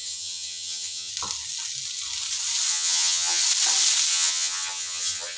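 Chopped onion sizzling in hot oil with fried dal and dried red chillies, just added and being stirred with a spatula that scrapes and knocks against the pan a few times. The sizzle is a steady hiss that swells a little midway.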